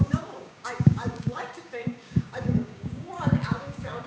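A woman speaking, her words indistinct, with a run of short low thumps under the speech.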